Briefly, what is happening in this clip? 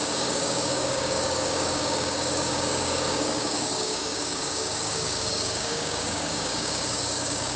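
An engine running steadily, its low hum stepping in pitch now and then, over a constant high hiss.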